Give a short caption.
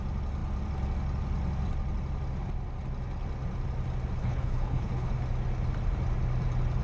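Cessna 172's single piston engine and propeller running steadily on the ground, heard from inside the cockpit as a deep drone.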